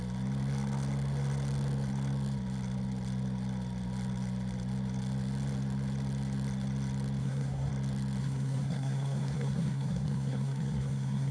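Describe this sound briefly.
Sea-Doo XP personal watercraft's two-stroke engine running steadily at speed over a rush of water and wind.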